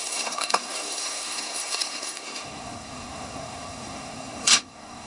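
Paper towel crinkling and rubbing while oil is wiped onto a wooden spoon, with a few small clicks. A single sharp knock comes near the end and is the loudest sound.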